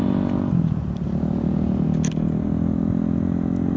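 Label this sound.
dirt bike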